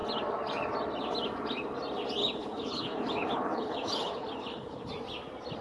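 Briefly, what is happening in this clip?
Helicopter engine and rotor noise passing overhead, a steady drone that slowly fades as it moves away. Many small birds chirp throughout.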